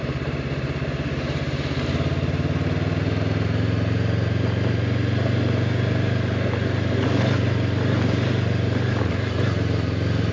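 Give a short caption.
Honda CB500X parallel-twin engine running as the motorcycle rides off.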